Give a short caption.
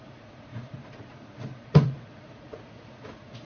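Corrugated plastic exhaust hose and plastic duct adapter being handled against a portable air conditioner's casing: light rustles and small clicks.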